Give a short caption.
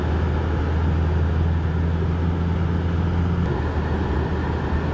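Pickup truck driving across snow-covered lake ice, heard from inside the cab: a steady low engine drone with road noise.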